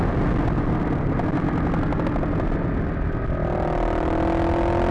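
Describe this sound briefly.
Kawasaki KLX250S supermoto's single-cylinder four-stroke engine running at road speed.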